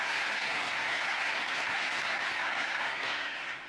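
An audience applauding: the clapping swells quickly, holds, then dies away near the end.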